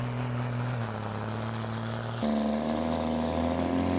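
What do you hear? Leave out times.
Case IH tractor diesel engines running hard under load while pulling a weight-transfer sled: a steady, loud engine drone.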